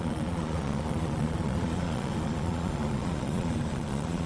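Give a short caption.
Cessna 206's six-cylinder piston engine and propeller heard from inside the cabin, running steadily with cabin and wind noise, while the plane lands and rolls out on a dirt strip.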